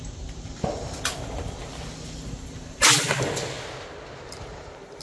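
A single 6.5 mm rifle shot about three seconds in: one sharp crack that fades away over a second or so.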